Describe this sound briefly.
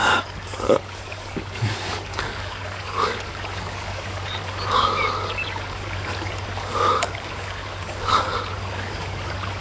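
A wounded man's pained breathing.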